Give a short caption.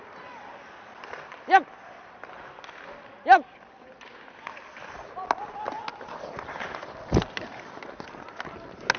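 Ice hockey play on the rink: skate blades scraping and sticks clicking on the puck and ice.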